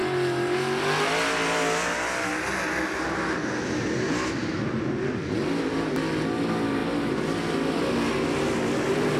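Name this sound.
race car engine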